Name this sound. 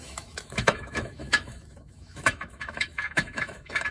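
skid plate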